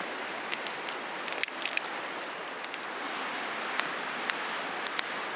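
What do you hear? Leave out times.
Rain falling steadily, with many sharp ticks of single drops striking a nearby surface.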